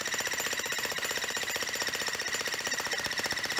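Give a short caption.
Harbor Freight Hercules 15-amp electric breaker hammer (jack hammer) hammering, with a steady high whine over the rapid blows.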